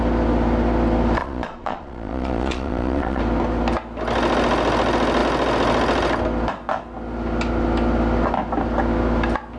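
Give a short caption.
Computerized sewing machine running with its motor and needle mechanism at a steady speed.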